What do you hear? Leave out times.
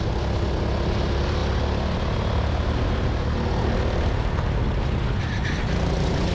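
Racing kart engine heard onboard, running hard under load, its pitch climbing and falling repeatedly as the driver accelerates out of corners and lifts going into them.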